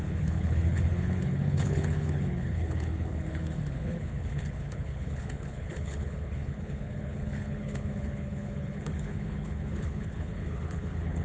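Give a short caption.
Alexander Dennis Enviro400 MMC double-decker bus heard from inside the passenger saloon while driving: a steady low engine rumble whose pitch rises and falls several times as the bus speeds up and slows, with frequent small rattles and clicks.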